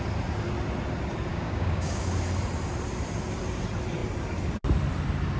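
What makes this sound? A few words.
traffic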